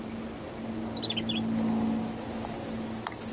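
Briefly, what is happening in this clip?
Young Russian canaries calling.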